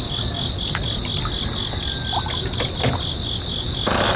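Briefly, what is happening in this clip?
Night chorus of crickets trilling steadily in a fast, even pulse, with short frog calls now and then and a few scattered clicks.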